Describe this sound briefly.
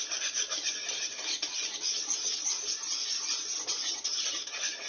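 A spatula stirring and scraping thick, reduced milk around a non-stick pan, a steady rapid rasping scrape. The milk has cooked down to a thick mass that is drying out and is kept moving so it does not burn while it turns golden.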